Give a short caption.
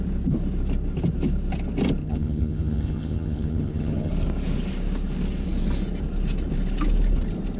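Car engine and road rumble heard from inside the cabin as the vehicle drives off.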